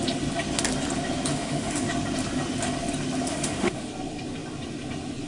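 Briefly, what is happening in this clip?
Wood fire crackling and popping in a sheet-metal stove, under a steady hiss and bubble from a large pot simmering on top.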